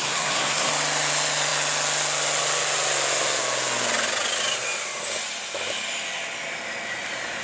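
International Harvester pulling tractor's diesel engine running steady and hard under full pull load, with a high whine over it. About halfway through the engine is throttled back as the pull ends, and the whine glides slowly down as it winds off; a short sharp knock comes near the end.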